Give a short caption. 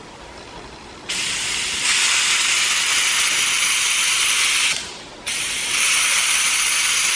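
Cheap gravity-feed airbrush spraying primer, a steady hiss of air and atomised paint.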